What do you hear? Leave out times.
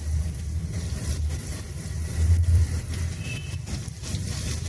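Butter and oil sizzling in a frying pan with whole dried red chillies: a tadka (tempering) frying, a steady sizzle with small crackles over a low hum.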